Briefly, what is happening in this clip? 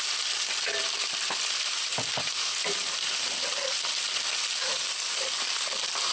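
Steady sizzling hiss of garlic fried rice frying in a cast iron skillet, with chicken breasts frying on a cast iron grill pan alongside, while a wooden spatula scrapes and turns the rice.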